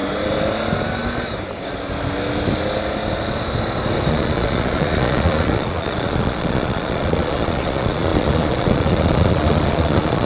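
Triumph Tiger 800 XCx three-cylinder motorcycle engine accelerating up a climb, rising in pitch through the gears with upshifts about one and a half and five and a half seconds in. It then runs on at speed amid growing wind noise.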